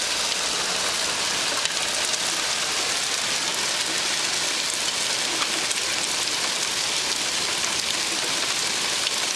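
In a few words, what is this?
rain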